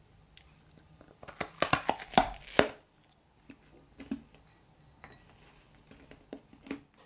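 Crisp puffed-rice and jaggery ball (murir moa) crackling and crunching in the hand: a dense burst of sharp cracks about one and a half to three seconds in, then scattered small crackles. The crunch is the sign that the puffed rice is very crisp.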